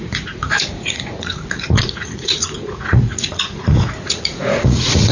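A person chewing gummy candy close to the microphone: quiet mouth sounds with many short, irregular clicks.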